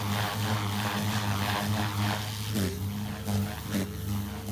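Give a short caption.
Protos 380 electric RC helicopter flying aerobatics.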